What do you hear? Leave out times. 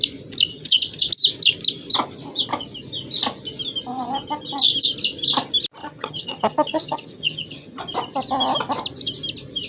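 Aseel chickens clucking, with repeated bursts of high chirping and scattered short clicks over a steady low hum.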